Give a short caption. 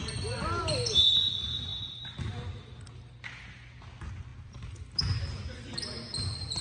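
A basketball bouncing on a hardwood gym floor, with sneakers squeaking in short high chirps as players move, all echoing in a large gym.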